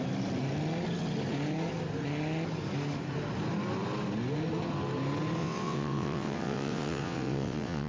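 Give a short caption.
Several demolition derby cars' engines revving hard over and over, their pitches rising and falling and overlapping.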